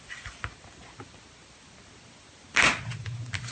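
A gold foil playing card bent between the fingers and snapped, giving one sharp, loud snap nearly two and a half seconds in, after a few faint clicks of the cards being handled.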